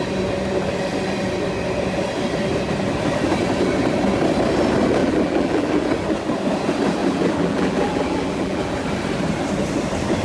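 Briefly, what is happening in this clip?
Cars of a mixed freight train (gondolas, covered hoppers and tank cars) rolling past close by: a continuous rumble and clatter of steel wheels on the rails that swells and eases as the cars go by.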